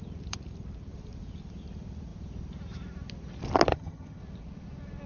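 A steady high-pitched insect drone with a low hum underneath, a few faint ticks, and one short, louder crunch or clatter of eating almost four seconds in.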